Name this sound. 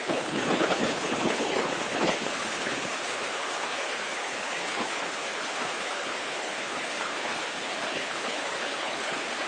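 river rapids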